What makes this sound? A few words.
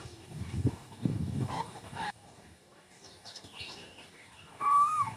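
chicken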